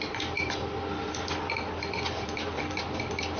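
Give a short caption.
Chopsticks tapping and clinking against bowls and a metal hot pot in many light, irregular clicks over a faint steady low hum.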